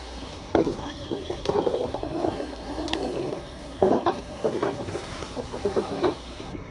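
Flounder landing and flopping on a boat's deck, heard as several bursts of rapid slapping knocks over the steady hum of the boat's engine.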